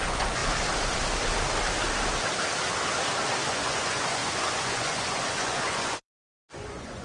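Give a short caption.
Steady rain falling, an even hiss in three stretches broken by two short silences.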